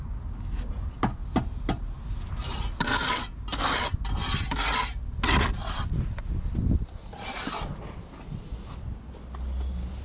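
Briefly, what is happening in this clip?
Steel brick trowel scraping and slapping wet mortar on a mortar board and on bricks.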